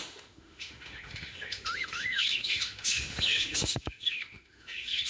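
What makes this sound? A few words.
budgerigar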